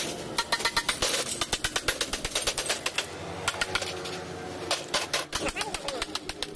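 Rapid, irregular clattering and clinking of broken picture-tube TV glass and plastic shards being stirred and rummaged with a stick inside a woven plastic sack.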